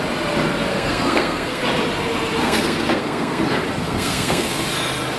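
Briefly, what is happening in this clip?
R46 subway train pulling into the station and slowing, its wheels clacking over the rail joints under a slowly falling whine.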